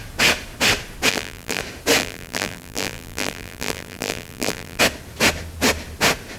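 A person doing yogic fire breath: rapid, forceful exhales pumped out in a steady rhythm of about two and a half sharp puffs a second, growing slightly fainter over the set.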